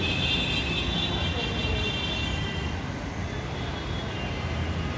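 Steady road traffic noise with a metro train running along the elevated viaduct above; a high whine fades out over the first couple of seconds.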